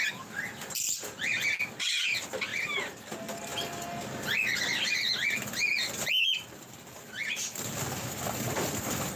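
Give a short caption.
Lovebirds chirping in quick, shrill calls again and again, with wing flaps and rustling as birds fly in and settle on a wooden perch.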